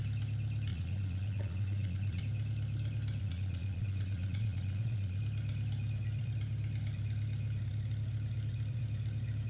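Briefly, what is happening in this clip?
1948-style Farmall Cub four-cylinder flathead engine running steadily on choke, just fired up for the first time after new piston rings and a head gasket. A fast light ticking runs along with the engine's low hum.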